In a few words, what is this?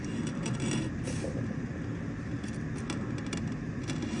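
room noise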